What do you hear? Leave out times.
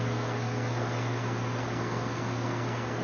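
Industrial rotary thermoformer running: a steady low machine hum.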